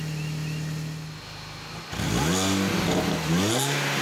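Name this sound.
car engine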